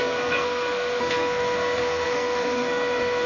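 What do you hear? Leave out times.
Home UPS inverter running with a steady high electrical hum.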